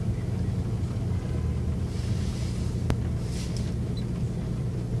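2014 Infiniti Q50 AWD engine idling steadily after a cold start, a low even hum heard from inside the cabin. A single sharp click sounds about halfway through, with a couple of short rustles around it.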